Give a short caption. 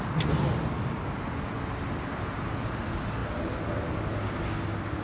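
A road vehicle passing.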